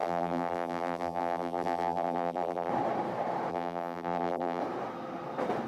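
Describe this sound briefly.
Running sound inside a JR East E233-1000 series electric motor car.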